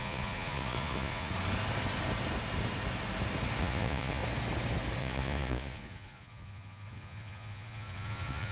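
Supercharged Studebaker Golden Hawk 289 V8 held at raised revs with its belt-driven supercharger spun up, then dropping back to idle about six seconds in. As it settles, a faint whine comes back and rises slightly in pitch near the end: a noise the owner can't place and guesses is normal bearing sound.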